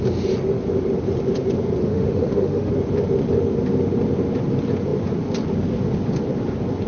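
Steady road noise inside a moving car at highway speed: tyre and engine drone with a steady low hum.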